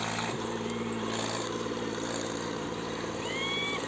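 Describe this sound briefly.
Diesel tractor engine running steadily at high revs while pulling on a tow rope in a tractor tug-of-war. Crowd noise sits underneath.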